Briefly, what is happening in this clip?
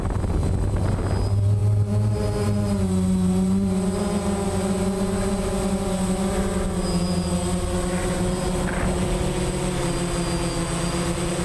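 DJI Phantom quadcopter's motors and propellers whirring close to the camera, a steady multi-tone whine that shifts up and down in pitch a few times as the drone changes speed, over a rushing noise.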